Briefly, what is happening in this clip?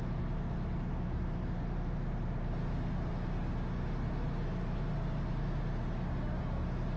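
Faluwa boat's engine running steadily under way, a loud, even drone heard from on board.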